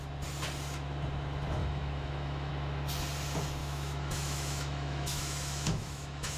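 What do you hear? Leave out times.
Huck gun setting lockbolts: three clusters of short hissing bursts, each with one sharp snap as a fastener is set, over a steady low machine hum.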